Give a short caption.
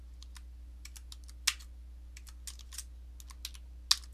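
Typing on a computer keyboard.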